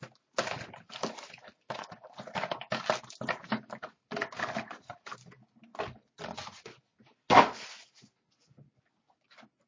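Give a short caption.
Baseball card hobby box being unwrapped and its packs handled: plastic wrapping tearing and crinkling.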